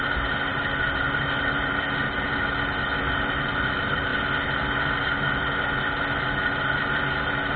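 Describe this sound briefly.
Small two-stroke moped engine running at a steady pitch while riding, with rushing wind noise on the microphone.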